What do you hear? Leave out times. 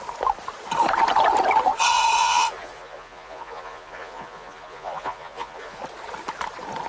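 Scuba diver breathing through a regulator underwater: gurgling, crackling exhaled bubbles.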